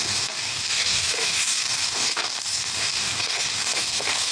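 Hot oil sizzling steadily in a large metal wok over a wood fire while a metal spatula stirs and scrapes through it, with frequent short clicks of the spatula against the pan.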